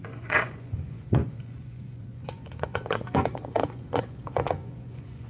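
Small clicks and crunches from hands working on a die-cast toy truck's tiny wheels and axles: two single clicks, then a quick run of about a dozen clicks in the second half.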